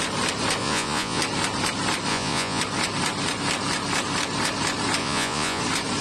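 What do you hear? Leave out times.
Scania truck's diesel engine revved hard and held at high revs, a loud steady drone from its side exhaust.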